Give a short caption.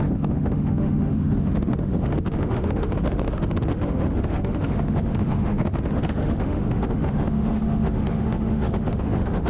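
Motorcycle engine running steadily while riding, heard under heavy wind noise on the microphone.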